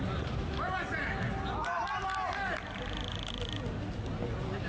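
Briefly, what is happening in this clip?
Outdoor football pitch ambience: scattered voices of players and onlookers calling across the field over a steady low rumble.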